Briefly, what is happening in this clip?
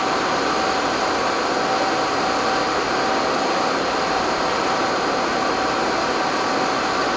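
Steady, even roar of fire engines running their pumps to feed hose and ladder streams.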